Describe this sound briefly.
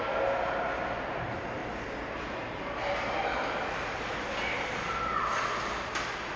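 Echoing ice-rink sound during a youth hockey game: a steady hum from the arena, with scattered shouts from players and spectators and the clicks and scrapes of sticks, skates and puck on the ice.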